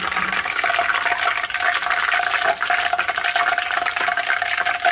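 Battered chicken pieces frying in hot oil in a cast-iron pot: a dense, steady crackling sizzle as a wire spider strainer lifts a batch out after the first fry. A steady tone runs underneath.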